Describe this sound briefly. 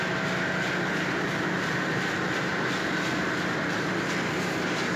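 Factory machinery with rollers and gears running steadily: a loud, constant mechanical din with a steady high whine, a low hum and fast, even clatter.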